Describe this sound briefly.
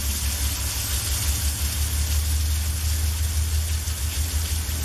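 Two diesel freight locomotives running past in heavy rain: a deep, pulsing engine throb under the steady hiss of rain.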